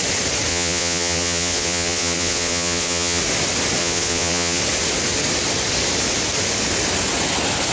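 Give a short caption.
Small waterfalls pouring into a shallow rock pool: a steady, unbroken rush of falling water.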